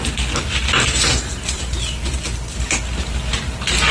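Small wire snippers clipping through artificial flower stems: a few sharp snips, the loudest about a second in and near three seconds in.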